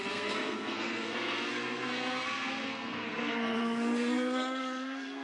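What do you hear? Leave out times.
Historic Formula 1 race car engines at high revs passing on a circuit, the engine notes rising and falling as the cars accelerate and slow for corners, with several cars overlapping.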